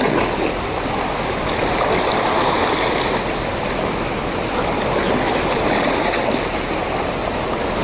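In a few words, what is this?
sea waves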